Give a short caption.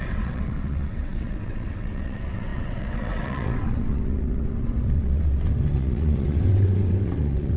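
Road noise inside a moving car.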